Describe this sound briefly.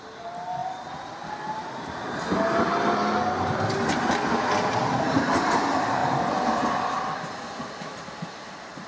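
Bombardier CR4000 tram passing close by on its rails: an electric motor whine that climbs slightly in pitch over the rumble of the wheels.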